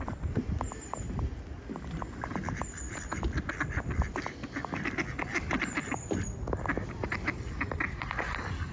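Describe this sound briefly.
Mallard ducks quacking on the water, among many short clicks and taps, with a few faint high chirps.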